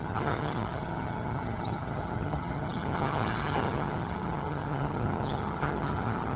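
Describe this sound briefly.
Volvo tracked excavator's diesel engine running steadily while it demolishes a brick building.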